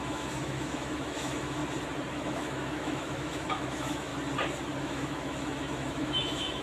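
Steady hum and hiss of an induction cooktop running under a steel frying pan. A spatula scrapes and taps against the pan a couple of times as noodles are stirred.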